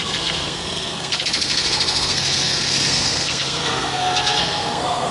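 Birds chirping, with a fast trill of high chirps about one and a half seconds in and scattered chirps afterwards, over a faint steady hum.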